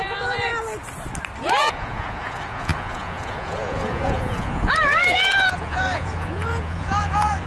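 Shouts and calls from players and spectators across a soccer field, several brief ones with the loudest about four and a half seconds in. A low steady hum comes in about five and a half seconds in.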